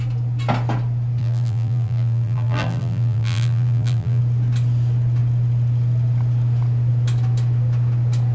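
Folding manual wheelchair creaking and giving scattered clicks and knocks as it is edged through a narrow doorway, over a steady low hum.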